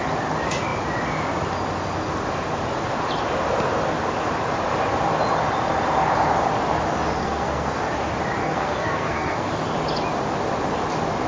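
Steady outdoor background hiss that swells slightly about halfway through, with a few faint short bird chirps near the start and near the end.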